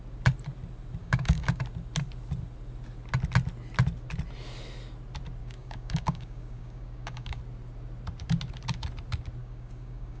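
Typing on a computer keyboard: irregular keystroke clicks in short clusters with pauses between them, as a terminal command is entered one letter at a time.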